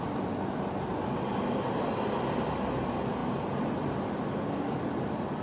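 Busy city street ambience: a steady wash of traffic noise.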